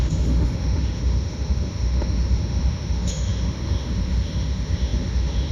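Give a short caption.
Crickets trilling steadily.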